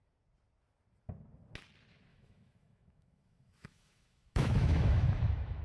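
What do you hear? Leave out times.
Spanish firecrackers going off: a few scattered sharp pops.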